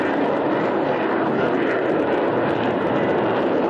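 Jet noise from BAE Hawk T2 trainers' Rolls-Royce Adour turbofan engines, a steady loud rush that holds even throughout.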